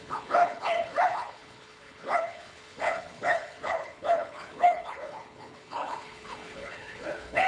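Dog barking: a long run of short barks, about two a second, beginning just under half a second in.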